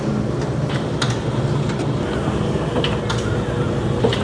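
Bakery dough-handling machinery running with a steady low hum, with a few sharp clicks and clanks scattered through it.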